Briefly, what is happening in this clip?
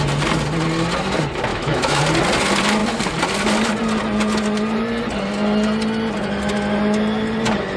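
Ford Fiesta RS WRC rally car's engine running hard at high revs on a gravel stage.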